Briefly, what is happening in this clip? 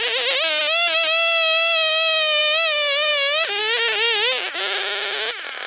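Two-stroke chainsaw on a chainsaw mill, running at full throttle while ripping a chestnut log lengthways into slabs, with a tungsten-tipped chain. The engine note wavers with the load.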